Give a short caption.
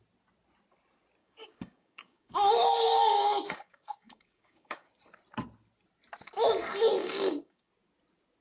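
A baby babbling in two loud outbursts.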